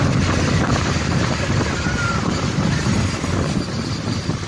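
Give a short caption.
Wind buffeting the microphone on a moving Suzuki V-Strom DL650, with the bike's V-twin engine running underneath.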